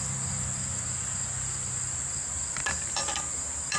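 Steady high-pitched chirring of insects, with a low hum beneath it. Near the end come a few sharp clicks and knocks as the red plastic burger press is handled and its lid is set down on a plate.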